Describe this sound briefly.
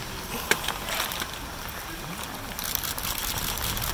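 Low murmur of spectators' voices over outdoor ballpark ambience.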